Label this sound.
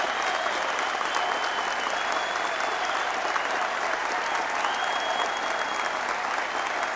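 applause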